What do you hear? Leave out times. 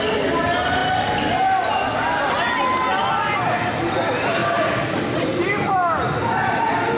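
Basketball being dribbled on a hardwood gym floor among the shouts of players and spectators in a large echoing gym.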